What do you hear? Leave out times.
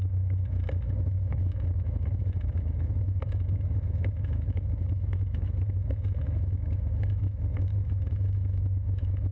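Bicycle rolling over a wooden boardwalk, heard through a seat-post-mounted camera as a loud, steady low rumble, with a few sharp knocks and rattles from the bike and camera mount over the planks.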